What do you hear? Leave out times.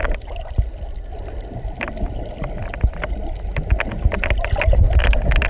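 Muffled underwater sound picked up by a camera held below the surface: a constant low rumble of moving water with many scattered clicks and crackles, swelling louder a few times.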